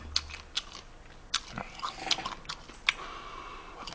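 Close-miked mouth sounds of a person eating: chewing with a string of sharp wet clicks, then a soft slurp of shrimp-ramen broth from a ladle near the end.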